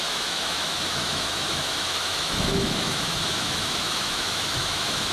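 Steady rain, with a sudden low rumble of thunder about two seconds in that fades over a second or so.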